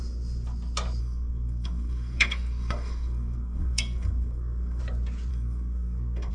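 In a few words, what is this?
hand tools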